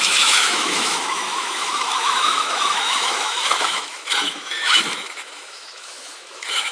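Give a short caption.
Traxxas Summit radio-controlled truck with a Mamba Monster 2 brushless motor, its motor and geared drivetrain whining in uneven bursts as the throttle is worked over gravel and river rocks. Sharp knocks and scrapes of stones under the tyres come in between.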